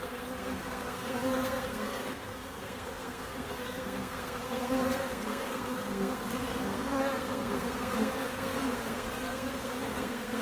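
Honey bees buzzing in numbers around a hive entrance: a steady, many-voiced hum that wavers slightly in pitch.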